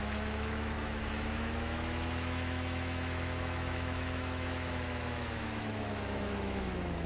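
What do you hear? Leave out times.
Paramotor engine and propeller running in flight, a loud steady drone whose pitch wavers with the throttle.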